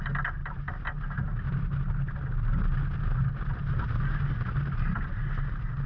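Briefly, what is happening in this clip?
Water slapping and splashing against the hull of a small fiberglass fishing boat on choppy water, over a steady low rumble of wind on the microphone, with a few short knocks.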